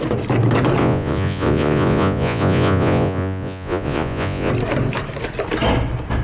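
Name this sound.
paint scraper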